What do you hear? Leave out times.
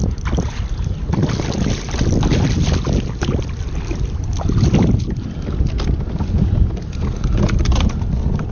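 Wind buffeting the microphone over water lapping against a kayak hull, with scattered short clicks and splashes.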